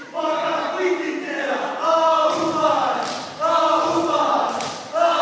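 A group of men's voices chanting a Māori haka in unison: four loud shouted phrases, a new one about every second and a half, with sharp thuds among them.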